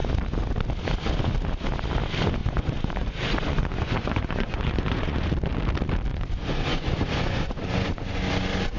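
Heavy wind buffeting on the microphone of a rider on a moving maxi-scooter, over the scooter's steady engine and road noise. The engine's hum comes through more clearly late on.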